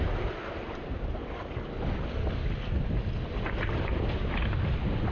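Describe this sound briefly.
Strong wind buffeting the microphone, with the sea surging against the jetty underneath.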